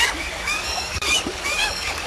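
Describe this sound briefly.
A flock of water birds calling, many short rising-and-falling cries overlapping in quick succession over a low steady hum.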